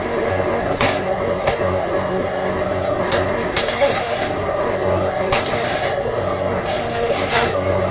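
Steel parts of a square-bar and steel-matting plant rack being handled and fitted together by hand: a few sharp metal taps and several short scrapes, over a steady hum.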